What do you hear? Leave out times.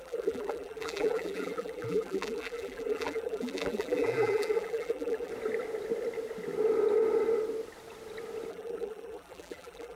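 Underwater sound picked up by a snorkeler's camera.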